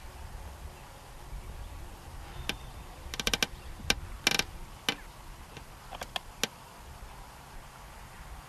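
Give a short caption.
Sparse light clicks and ticks from fishing tackle being handled as a hook is rebaited, some single and some in quick little clusters, over a steady low rumble of wind on the microphone.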